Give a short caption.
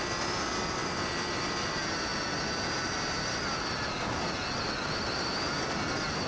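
Onboard sound of a Delta Ray RC plane's electric motor and pusher propeller whining in flight, with air rushing over the camera.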